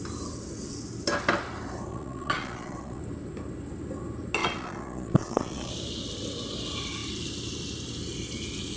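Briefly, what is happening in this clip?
Onion, garlic and chicken pieces sizzling in oil in a pot while being stirred with a wooden spoon. There are several sharp knocks.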